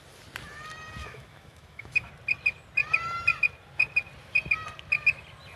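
Quail calls from a hand-worked tabcha (a quail caller), short sharp high pips in quick groups of two or three repeated for about three seconds, imitating quail to draw them toward the net. Two longer pitched calls that bend in pitch sound about a second in and again about three seconds in.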